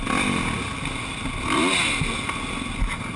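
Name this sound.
motorcycle engine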